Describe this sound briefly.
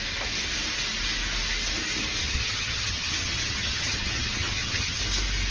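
Water spraying from a salon shampoo-basin hand sprayer onto hair and into the basin, rinsing out hair dye.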